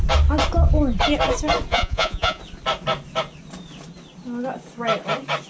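Geese honking in a quick series of short calls, about three or four a second, quieter for a stretch around the middle; a low rumble comes in near the end.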